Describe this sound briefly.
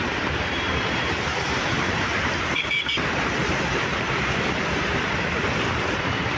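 Heavy rain pouring steadily.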